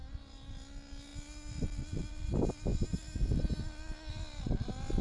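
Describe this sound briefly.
Alpha Dragon nitro engine of an RC buggy running in on a rich mixture, its pitch rising and falling as the throttle is gently opened and eased off.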